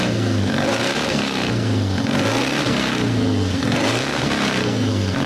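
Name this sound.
motorcycle engine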